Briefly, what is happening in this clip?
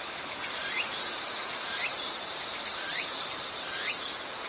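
Insects calling in grass.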